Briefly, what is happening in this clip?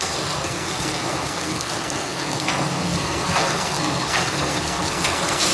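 Moong dal fritter batter deep-frying in hot oil: a steady sizzling hiss with scattered pops and crackles.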